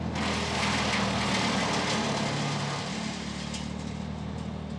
Sound effects > Other mechanisms, engines, machines
A branch being fed through a wood muncher after tree felling. Recorded on phone.